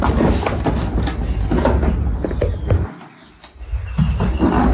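Cardboard packaging of a large wall clock rustling and scraping as it is held and moved about, with scattered clicks and a few brief high squeaks.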